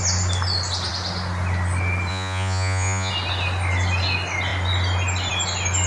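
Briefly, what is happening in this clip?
Several small songbirds singing and calling, faint.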